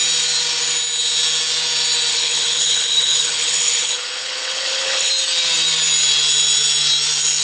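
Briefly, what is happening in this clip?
Handheld power grinder sharpening a steel garden tool: a steady high motor whine under a harsh grinding hiss of wheel on metal.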